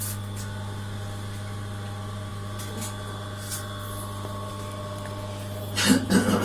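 Steady low electric hum of an industrial sewing machine's motor running idle, with a few faint soft clicks. Near the end comes a louder rustling, clattering burst of about a second.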